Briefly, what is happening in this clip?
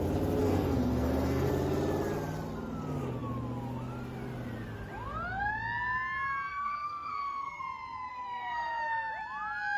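Sirens on a fire engine and an ambulance responding together. Several wails rise and fall over one another.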